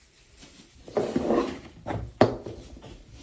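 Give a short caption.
Toiletries being handled and set down on a bathroom counter: a run of short knocks, rustles and clatter.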